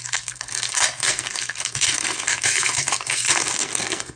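Metallic foil trading-card pack crinkling as it is handled and pulled open by hand: an irregular run of crackles and rustles.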